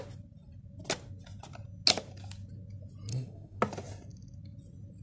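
Short sharp plastic clicks and taps as a GoPro Hero 7 Black in its mounting frame and its packaging are handled, about five in all, the loudest about two seconds in.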